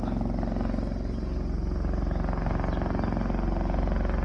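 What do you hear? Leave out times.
Helicopter flying overhead: a steady drone of rotor and engine that grows louder as it comes nearer.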